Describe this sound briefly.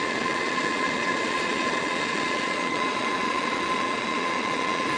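Hot air rework station blowing a steady rush of air with a high fan whine while reflowing a replacement chip onto freshly soldered board pads.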